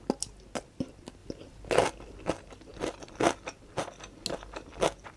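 Close-miked chewing of a slice of fresh cucumber: a run of irregular crunches, about two a second.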